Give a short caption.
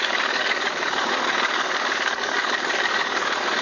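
British Rail Class 25 diesel locomotive D5217's six-cylinder Sulzer 6LDA28 engine working at full power, a loud, steady diesel thrash.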